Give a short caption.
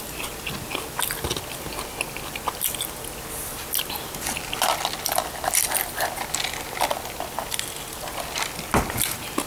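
A person chewing and biting McDonald's chicken nuggets and French fries: soft mouth clicks and chewing throughout.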